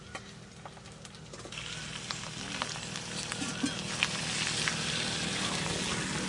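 Chicken pieces sizzling in hot oil and ginger-garlic paste in a metal kadai as they start to brown (kosha), with a metal spatula scraping and stirring them. The sizzle sets in about two seconds in and grows steadily louder.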